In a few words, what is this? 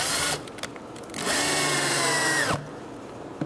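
drill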